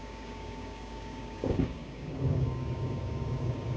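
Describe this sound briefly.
Furnace starting a burn cycle.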